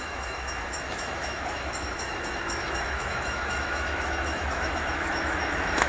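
MLW MX627 diesel locomotive hauling a freight train, its ALCO 251 V12 engine rumbling as it approaches and growing steadily louder, with a few sharp clicks near the end.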